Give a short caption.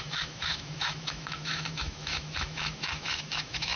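Metal-tipped dotting tool scraping and chipping pressed eyeshadow out of the pans of a plastic palette.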